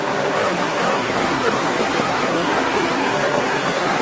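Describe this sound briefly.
Fast mountain river rushing over rocks, a steady, loud, even rush of water.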